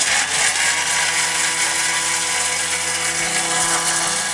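A Thermomix food processor running its blades at high speed to grind Parmesan: a loud, steady whirr. Its low note shifts slightly about three and a half seconds in.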